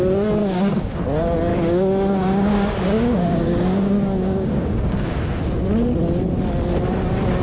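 KTM 85 cc two-stroke motocross bike engine at full riding revs, its pitch climbing and dropping again and again as the rider accelerates and shifts, over a steady rush of wind noise on the helmet-mounted microphone.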